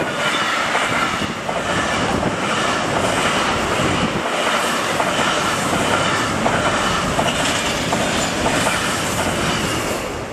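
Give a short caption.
BLS Re 485 electric locomotive passing close, hauling a long intermodal freight train whose pocket wagons clatter rapidly over the rail joints with a steady high squeal above the rumble.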